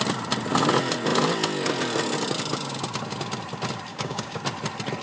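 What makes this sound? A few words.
motorcycle engine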